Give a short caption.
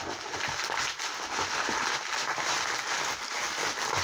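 Plastic bubble wrap crinkling and crackling as it is handled and pulled off a boxed vinyl figure.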